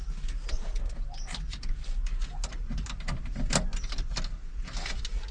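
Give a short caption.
Wrench and metal hardware clinking and tapping irregularly while a battery terminal bolt is being fastened, over a steady low rumble.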